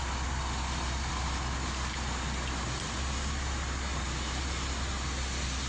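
Steady low rumble of a diesel freight locomotive still some way off, approaching. A few faint high clicks come about halfway through.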